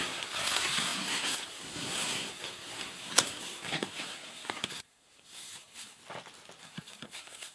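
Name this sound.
camping gear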